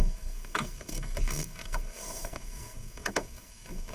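About five sharp clicks and knocks of hard plastic fittings as a Hobie Mirage pedal drive is unlatched and worked out of its well in a kayak hull, two of them in quick succession a little past three seconds in.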